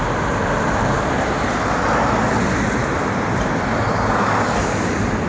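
Street traffic: cars driving past on a multi-lane city road, a steady rush of tyre and engine noise that swells twice as cars go by.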